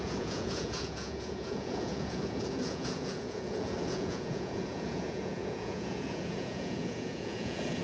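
New Delhi–Amritsar Shatabdi Express coaches going past close by at speed on the adjacent track: a loud, continuous rush of wheels and air with a clatter of wheels over rail joints.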